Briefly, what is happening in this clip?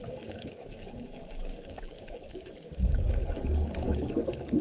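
Scuba diver breathing through a regulator, heard underwater.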